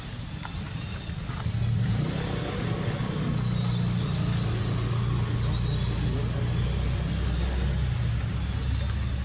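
Low, steady engine rumble of a motor vehicle, swelling about one and a half seconds in and easing off near the end, with a bird chirping several times over it.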